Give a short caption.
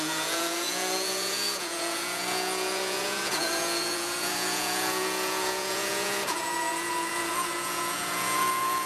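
Porsche 911 GT3 Cup race car's flat-six engine at high revs, heard from inside the cockpit, pulling hard and shifting up through the gears.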